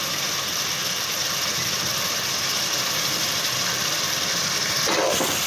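Sliced onions frying in oil in an aluminium pot, a steady sizzling hiss as they cook toward brown. Near the end a steel ladle stirs them, scraping and knocking against the pot a few times.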